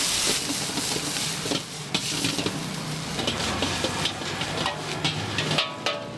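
A metal ladle and spatula clanking and scraping against a wok during stir-frying, over steady sizzling. A loud hiss opens the sound.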